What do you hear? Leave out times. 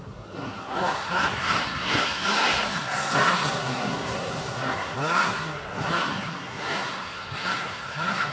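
Ski-Doo snowmobile engine running under load through deep snow.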